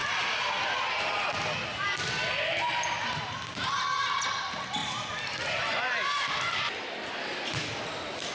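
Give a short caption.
Volleyball game sounds: players calling and shouting and spectators' voices, with several sharp knocks of the ball being struck.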